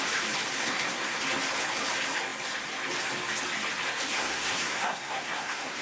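Bath tap running steadily, water gushing into a filling bathtub.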